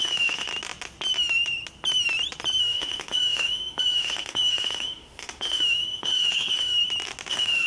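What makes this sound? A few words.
fireworks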